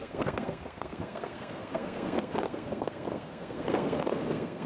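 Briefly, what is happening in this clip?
Strong wind gusting over the microphone, a rough, uneven noise that swells and falls without rhythm.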